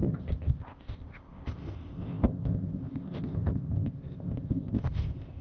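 Scattered knocks and clunks from gear handled against a small aluminium boat's hull while a crab pot line is hauled in by hand, over a steady low rumble.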